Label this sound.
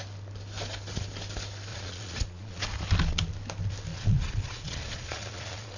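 bubble wrap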